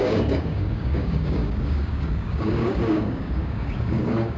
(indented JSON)
{
  "title": "walk across embankment bridge",
  "date": "2011-05-16 15:24:00",
  "description": "Screeching train with its grinding of brakes. Then halfway across busker playing bagpipes.",
  "latitude": "51.51",
  "longitude": "-0.12",
  "altitude": "3",
  "timezone": "Europe/London"
}